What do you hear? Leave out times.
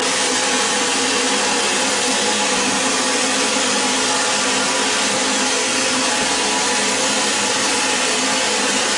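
Vapor blasting nozzle spraying a slurry of glass beads and water onto a carburetor body.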